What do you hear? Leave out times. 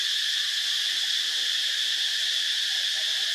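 Steady, unbroken high-pitched insect chorus, a dense shrill drone at an even level throughout.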